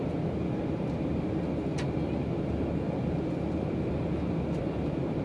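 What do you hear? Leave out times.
Steady cabin noise of a Boeing 737 airliner on approach, engines and airflow heard from inside the cabin.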